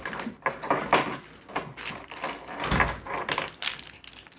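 Irregular rustling and knocking handling noises, with a heavier low thump about three seconds in.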